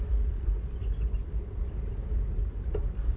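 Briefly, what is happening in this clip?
Wind buffeting the microphone during a bicycle ride, a gusting rumble, with a steady hum underneath.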